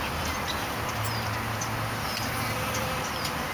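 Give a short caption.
Bees buzzing low over the pond's water with a steady hum, broken by a few short, sharp clicks and taps.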